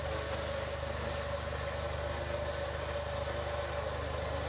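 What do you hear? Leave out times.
Off-road Toyota Hilux Vigo 4x4 pickup's engine running steadily at low revs while crawling the climb.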